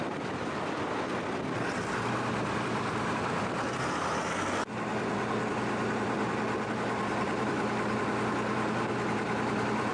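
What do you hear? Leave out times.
Engine of a river tour boat running steadily under way, a loud drone mixed with rushing air and water noise.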